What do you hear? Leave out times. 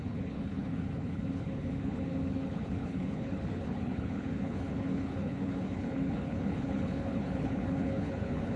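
Heavy diesel machinery running steadily, with a constant engine hum.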